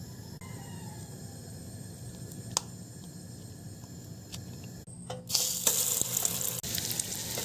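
Egg-coated meatloaf slices sizzling loudly in hot oil in a frying pan. The sizzle starts about five and a half seconds in and cuts off abruptly two and a half seconds later. Before it there is only a low steady background with one sharp click about two and a half seconds in.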